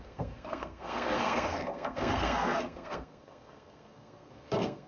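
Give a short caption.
Rubbing and scraping against wood in repeated strokes.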